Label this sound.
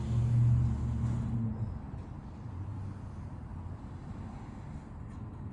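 traffic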